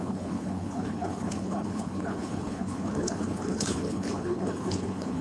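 A person eating rice and curry by hand close to the microphone: wet chewing and sharp mouth clicks, the loudest about three and a half seconds in, over a steady low hum.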